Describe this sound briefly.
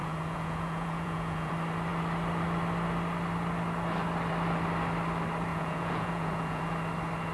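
Steady driving noise of a car at motorway speed: a constant low hum with even road and wind noise, unchanging throughout.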